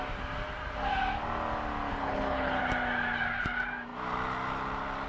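Stock C5 Corvette Z06's LS6 V8, heard from inside the cabin at speed. About a second in the revs jump with a gear change, then the engine note slowly falls. The tyres squeal through a corner for about a second and a half before the engine settles into a steady pull near the end.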